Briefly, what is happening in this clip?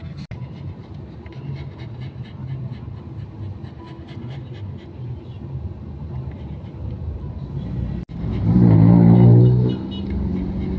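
A dog panting quickly over the steady low rumble of a car's cabin.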